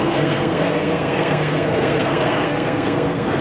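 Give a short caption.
A loud, steady mechanical drone with a constant low pitch and no speech over it.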